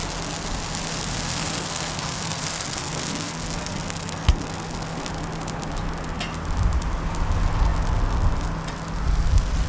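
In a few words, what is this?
griddle sizzle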